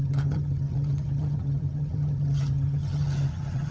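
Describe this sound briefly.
Truck engine running and revving up and down several times during an off-road recovery pull in sand.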